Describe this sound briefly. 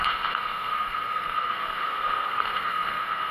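Steady rush of a fast-flowing river.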